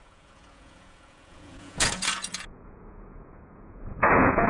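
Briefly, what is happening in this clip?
Car tyre rolling onto a glass tumbler.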